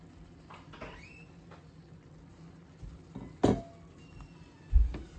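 Kitchen handling sounds: fried chicken pieces sliding out of a ceramic bowl into a pot of rice, then a few sharp knocks and clinks. The loudest, a little over three and a half seconds in, rings briefly like the emptied ceramic bowl being set down, followed by a duller thump about five seconds in.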